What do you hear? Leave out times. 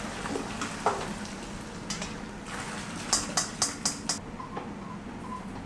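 Hot, milky ox-bone broth being poured through a wire-mesh strainer into a metal pot, with a steady splashing wash of liquid.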